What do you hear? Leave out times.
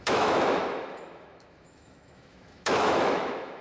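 Colt Commander 1911 pistol fired in slow, aimed single shots.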